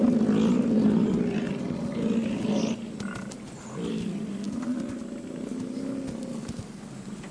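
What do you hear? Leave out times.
American bison bulls bellowing during the rut.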